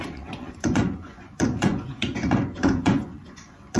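A spoon stirring thickening gravy in a stainless steel saucepan, scraping and knocking against the pot in a string of irregular knocks, the loudest near the end.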